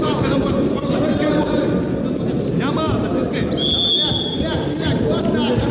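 Several voices of coaches and spectators calling out and talking over one another, echoing in a large sports hall. Short knocks and squeaks come from the wrestlers on the mat, with a short high tone about three and a half seconds in.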